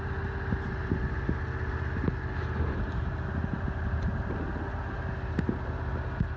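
Wind buffeting the phone's microphone as a low steady rumble, with a faint steady hum underneath, scattered light clicks, and one sharper click near the end.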